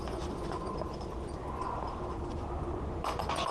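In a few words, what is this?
disc golf basket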